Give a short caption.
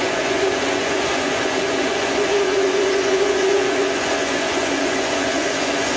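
A machine running steadily: a constant motor hum over a hiss, with no change in pitch or level.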